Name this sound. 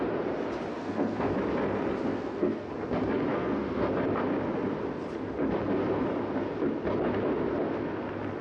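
fireworks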